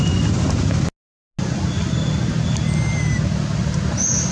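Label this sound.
vehicle engine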